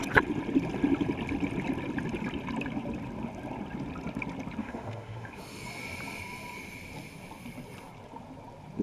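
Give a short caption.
Scuba regulator breathing underwater.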